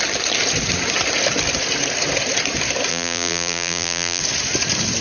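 Steady rush of running water from the hot spring.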